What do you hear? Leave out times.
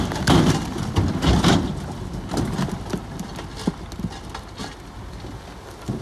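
Komatsu D65E bulldozer's diesel engine running steadily under work.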